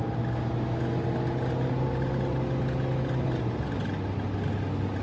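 City bus engine running while the bus drives along, heard from inside the passenger cabin as a steady low drone. Its pitch steps down about two-thirds of the way through.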